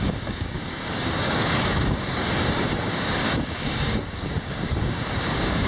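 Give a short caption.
Heavy storm surf crashing against a stone sea wall, a continuous roar that swells and eases as each wave breaks and the spray and backwash rush off. Wind buffets the microphone.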